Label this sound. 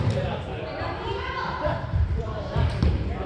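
volleyball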